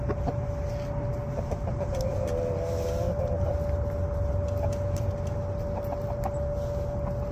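Chickens clucking softly, with one drawn-out wavering call about two seconds in, over a steady hum and a low rumble.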